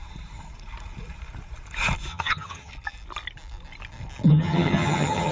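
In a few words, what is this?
water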